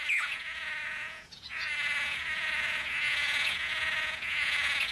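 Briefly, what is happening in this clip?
A group of male Chiroxiphia manakins calling in their cooperative display.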